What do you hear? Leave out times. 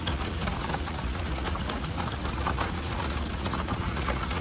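Steady rain falling, with many small drop ticks over a constant low hum.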